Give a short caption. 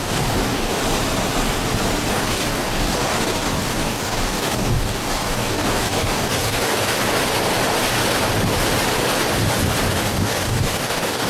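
Strong wind rushing over the microphone with a steady low hum underneath, as when filming from a moving ferry.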